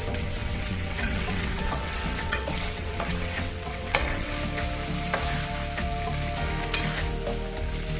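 Wide rice noodles, chicken and greens sizzling in a hot stone-coated wok as they are stir-fried. The spatula scrapes and clicks irregularly against the pan.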